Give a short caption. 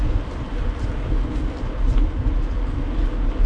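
Wind rumbling on the microphone of a bike-mounted action camera while cycling along a city street, with steady road noise.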